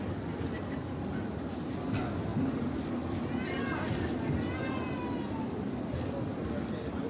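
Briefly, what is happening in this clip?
Busy city-street ambience: chatter from pedestrians walking by, over the low running noise of trams moving along the street beside them.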